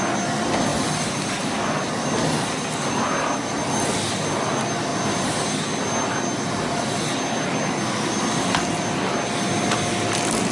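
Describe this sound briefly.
Cordless stick vacuum running steadily as it is pushed over carpet, with a constant high whine over its motor noise. A few sharp clicks break through.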